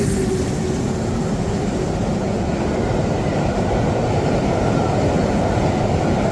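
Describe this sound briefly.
LMS Stanier Class 5 steam locomotive 44932 working hard as it approaches and passes at speed with a railtour train.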